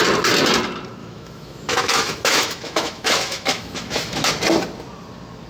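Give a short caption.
Screwdriver backing out the screws of a window-type air conditioner's sheet-metal casing.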